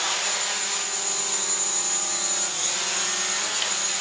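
DJI Mavic Pro quadcopter's four motors and propellers running as it lifts off and hovers, a steady pitched hum. The pitch dips briefly about three seconds in.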